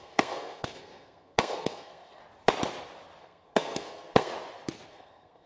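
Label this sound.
fireworks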